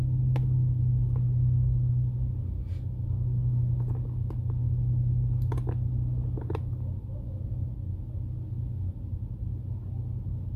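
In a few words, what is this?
car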